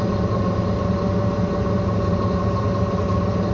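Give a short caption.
2009 NABI 40-foot transit bus under way, its Caterpillar C13 diesel running with a low drone, while a gear whine from the axles rises and falls with road speed.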